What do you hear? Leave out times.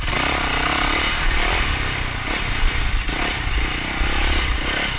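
Yamaha 450 four-stroke single-cylinder dirt bike engine ridden hard off-road, revving up and falling back again and again as the rider works the throttle, with a few sharp knocks from the bike.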